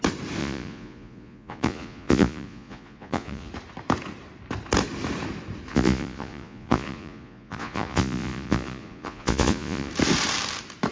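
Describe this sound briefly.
Aerial fireworks bursting overhead in quick succession, sharp bangs with crackle.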